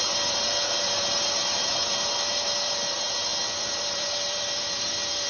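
Steady hiss with a few faint unchanging hum tones, the recording's own background noise, with no distinct sound event.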